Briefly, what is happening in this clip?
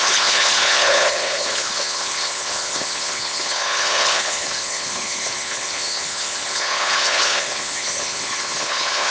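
Power grinder grinding down the tip of a steel Phillips drill bit.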